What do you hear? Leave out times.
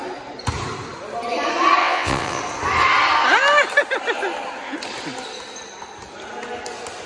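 Volleyball being hit hard in practice.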